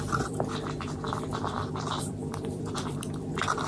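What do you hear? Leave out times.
A cat eating from a plastic bowl.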